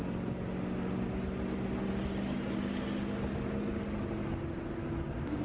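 Diesel pickup truck engine pulling under load with a steady drone and road noise, heard inside the cab, as the truck accelerates to pass another vehicle; the engine note eases off and drops about four and a half seconds in.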